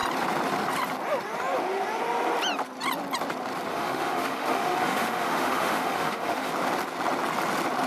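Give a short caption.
Car engine and tyre noise heard from inside the cabin, played back sped up, so the engine's pitch rises and falls quickly and sounds like a racing car.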